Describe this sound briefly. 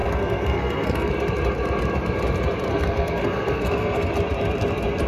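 O-gauge model coal hopper cars rolling over three-rail track: a steady rumble and clatter of metal wheels.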